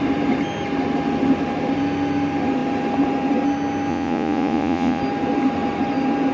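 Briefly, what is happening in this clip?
Creality CR-X dual-extruder 3D printer printing: its motors whir in shifting pitches as the print head moves, over a steady high tone.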